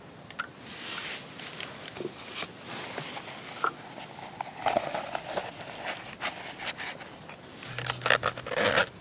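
Light metallic clicks, scrapes and rustles of a small metal camping pot being handled, its wire bail handle clinking against the rim, with the busiest, loudest run of knocks a little after the middle.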